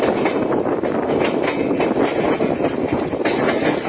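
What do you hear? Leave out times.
Passenger train coach running on the rails, heard from the open doorway: a steady rumble of wheels on track mixed with rushing air.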